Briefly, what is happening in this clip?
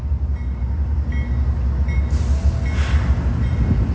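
Diesel freight locomotive's air horn sounding the grade-crossing signal, long, long, short, long, over the steady low rumble of the engine as the train approaches. After the last blast the locomotive rumbles past, with the sound of its wheels on the rails.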